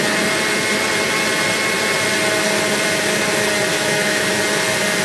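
Small countertop electric blender running at a steady speed, a constant motor whir with a faint high whine, as it purees ripe banana, milk and a raw egg into a smooth liquid drink.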